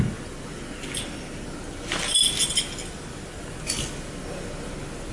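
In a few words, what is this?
metal parts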